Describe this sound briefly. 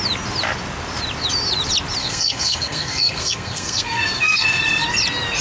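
Domestic chick peeping.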